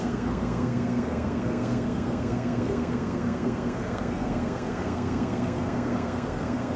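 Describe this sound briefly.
Steady rush and low hum of commercial kitchen ventilation fans running, with a few faint clicks.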